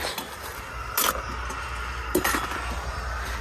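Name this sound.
camp stove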